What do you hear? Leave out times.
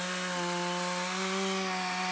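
Kawashima two-stroke chainsaw running at high revs while cutting into the base of a tree trunk.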